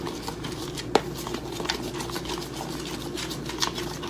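Spoon stirring a foamy mix of shaving cream, glue and paint in a plastic bowl: faint soft squishing and scraping, with a sharp click about a second in.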